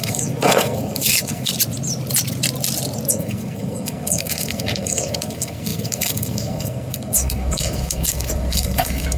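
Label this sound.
pouring liquid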